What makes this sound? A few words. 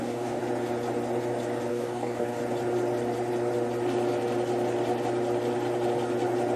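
lathe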